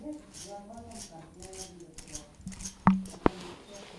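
Low, quiet voices, then two sharp clicks about a third of a second apart, three seconds in, as the hand is handled during fingerprinting.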